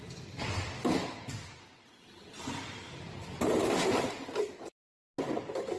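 A stack of padded plyometric boxes crashing down under a heavy man's weight: a loud, rough thud and scuffle about three and a half seconds in, lasting about a second. A single sharp knock comes earlier.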